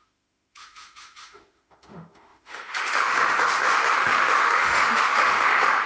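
A few faint claps, then a small group applauding steadily from about two and a half seconds in.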